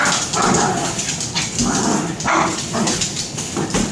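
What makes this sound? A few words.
dog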